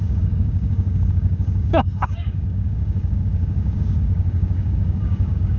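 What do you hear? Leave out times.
ATV engine idling steadily close by, a constant low rumble.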